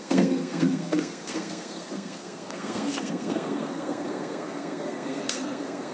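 A steady mechanical hum, like ventilation or air-conditioning machinery, with a few sharp clicks spread through and a brief rustle about three seconds in.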